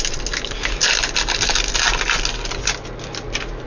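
Foil wrapper of a Topps baseball card pack being torn open and crinkled: a dense run of sharp crackles for the first two and a half seconds, then fainter, sparser rustling.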